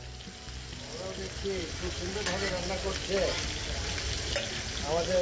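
Food frying in a pan of hot oil, a steady sizzle, with two sharp clicks and faint voices in the background.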